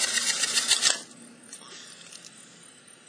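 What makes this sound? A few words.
fire starting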